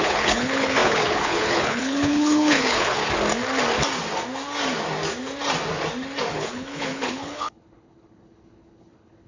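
Hand-held immersion blender running in a glass bowl of thick batter, its motor pitch rising and falling over and over as it is worked through the mix. It cuts off suddenly near the end.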